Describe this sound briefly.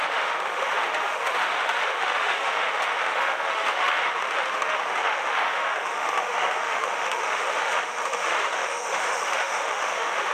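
Riding noise picked up by a camera mounted on a moving road bicycle: a steady rushing hiss with a constant fine crackle of road vibration.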